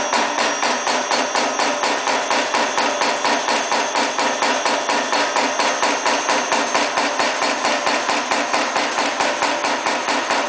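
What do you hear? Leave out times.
High-speed mechanical punch press running continuously.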